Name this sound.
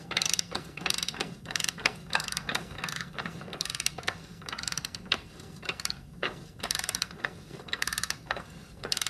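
ratchet wrench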